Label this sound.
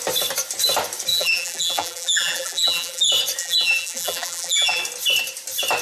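squeak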